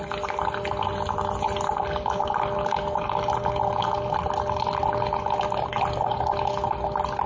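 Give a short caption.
Thin stream of freshly brewed coffee from a refrigerator's built-in Keurig dispenser trickling and splashing into a ceramic mug, with an uneven patter. A steady hum runs underneath.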